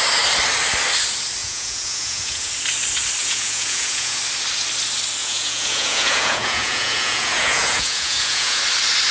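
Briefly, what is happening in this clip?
Upholstery steam cleaner's hand tool working over a chair's fabric: a steady loud hiss over the machine's low motor hum.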